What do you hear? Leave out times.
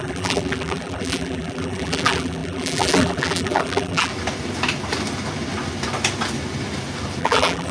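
Kitchen clatter of things being shifted about: scattered knocks, clicks and rustles.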